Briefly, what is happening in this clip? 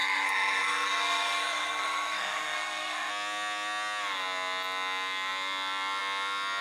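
Electric hair clipper buzzing steadily as it cuts hair at the nape of the neck.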